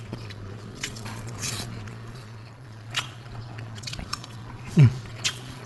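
Close-up chewing of a mouthful of sausage and fried egg, with scattered light clicks of a fork and spoon on a ceramic plate over a steady low hum. About four and a half seconds in, a short voiced 'mm' falls in pitch.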